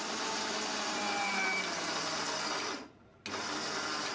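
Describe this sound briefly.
Electric mixer grinder dry-grinding coconut, peanuts and garlic to a powder.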